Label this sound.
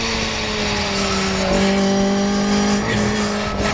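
race car engine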